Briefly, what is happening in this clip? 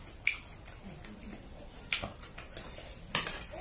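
Eating sounds from two people having spicy noodles and boiled eggs.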